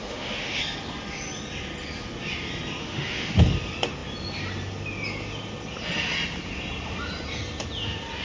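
Small birds chirping and twittering in short, frequent calls throughout, with a single low thump about three seconds in.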